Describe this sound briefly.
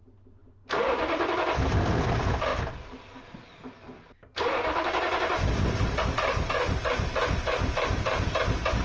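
Starter cranking a Toyota 5.7L i-Force V8 with the circuit opening relay jumped to force power to the fuel pump: three tries.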